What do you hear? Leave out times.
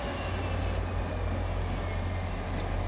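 MBTA F40-series diesel locomotive running loudly as it moves its commuter train, with a heavy steady deep rumble.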